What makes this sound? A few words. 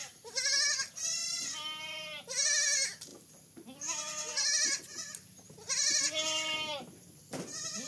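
goat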